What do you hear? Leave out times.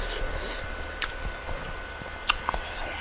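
Close-miked chewing of bakso meatballs: wet mouth smacks and short clicks at irregular intervals, over a low steady hum.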